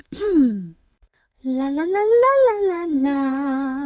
Sound effects > Human sounds and actions
The act of clearing throat, then singing lalalalalalala